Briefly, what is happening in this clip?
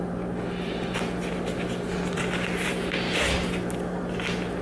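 Boot laces being pulled tight and tied: soft rustles and small clicks.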